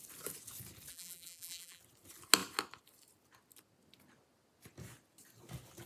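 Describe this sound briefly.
Small screwdriver backing out screws from a laptop's metal SSD shield, with scattered light clicks and knocks among the rustling of gloved hands.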